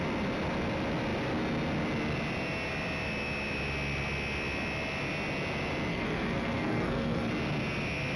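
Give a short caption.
RC Super Cub model plane's motor and propeller running steadily in flight, heard close from a camera on the plane itself. A high whine wavers gently in pitch with the throttle and airspeed, over a lower hum that swells and fades.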